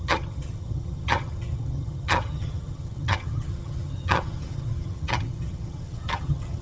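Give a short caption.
Quiz countdown timer.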